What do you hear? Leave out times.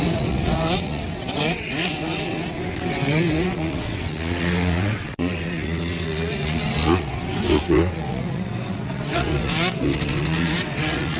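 Several small youth dirt bikes' engines running on a track, their pitch rising and falling as they rev up and ease off, overlapping one another.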